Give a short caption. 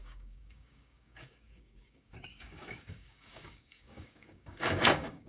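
Handling knocks and scrapes of a liquid-cooler radiator being fitted into a PC case.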